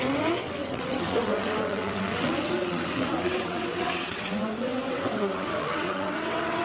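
Two drift cars sliding in tandem, their engines revving up and down with the throttle while the rear tyres screech and spin, smoking.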